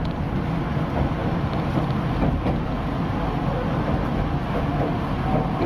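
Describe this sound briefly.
Electric local train running, heard inside the passenger car.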